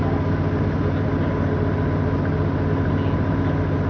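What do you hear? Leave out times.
Steady drone of a boat engine running at a constant speed, an even low hum with a fixed higher tone over it and no change in pitch.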